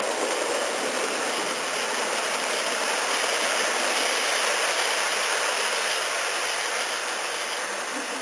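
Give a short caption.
Model express trains, a Coronation Class and a Castle Class, running past each other on adjacent tracks.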